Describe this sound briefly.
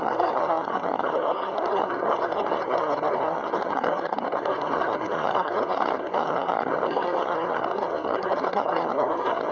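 Steady, loud rushing noise of wind and choppy open water around a moving kayak, even and unbroken throughout.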